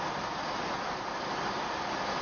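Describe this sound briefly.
Diesel trains running at a station: a Voyager diesel-electric unit pulling away and a class 165 Turbo diesel-hydraulic unit drawing into the platform, engines running steadily.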